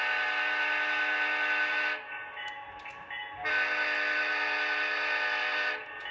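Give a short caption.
An HO scale Conrail Dash 8 model locomotive's sound-decoder horn sounds the grade-crossing pattern.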